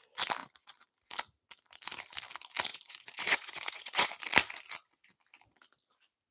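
Wrapper of a hockey trading-card pack being torn open and crinkled by hand. A dense run of crackling comes from about one and a half to four and a half seconds in, then only a few faint ticks.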